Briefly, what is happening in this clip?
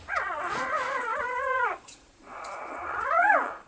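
Newborn Australian Shepherd puppies crying and squealing: a string of short, high whining cries that rise and fall in pitch, one after another with only brief pauses.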